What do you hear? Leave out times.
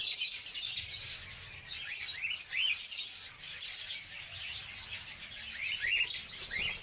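Mixed aviary flock of cockatiels and lovebirds chattering: a dense stream of high chirps with many short rising calls repeated throughout, and some wing flapping.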